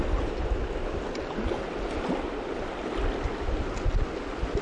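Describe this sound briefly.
Shallow river running over rocks: a steady rush of flowing water.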